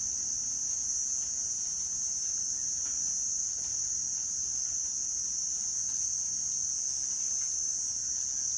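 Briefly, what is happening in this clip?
Chorus of night insects, crickets or katydids, in one steady, high-pitched, unbroken trill.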